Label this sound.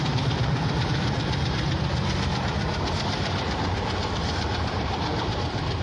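diesel locomotive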